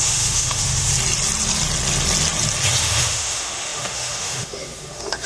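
Potato-spinach pakora batter being dropped into hot oil in a kadai, the oil sizzling with a steady hiss over a low rumble. Both fall away sharply about four and a half seconds in.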